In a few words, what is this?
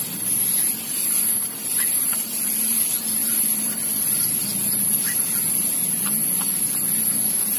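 bird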